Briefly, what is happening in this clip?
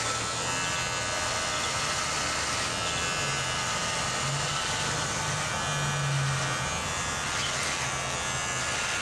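Electric hair clippers buzzing steadily as they are run over a freshly shaved head to take off leftover patches.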